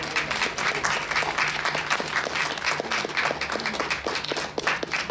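A small audience clapping, the irregular applause of a few dozen people that greets the end of a diatonic accordion tune.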